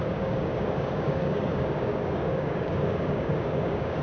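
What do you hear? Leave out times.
Container ship's engine and onboard machinery droning steadily as it moves slowly past, with a steady hum over a rumbling noise and wind on the microphone.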